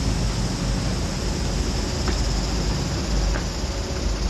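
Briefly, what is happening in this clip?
Steady outdoor background noise: a low rumble with an even high hiss above it, and a few faint ticks.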